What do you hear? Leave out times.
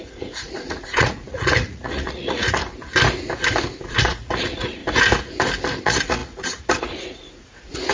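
Hand screwdriver turning small screws down into the plastic of a GM HEI distributor cap, giving faint irregular clicks and scrapes as the tool works and the cap is shifted on the bench.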